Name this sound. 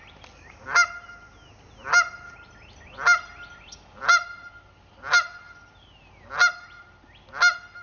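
goose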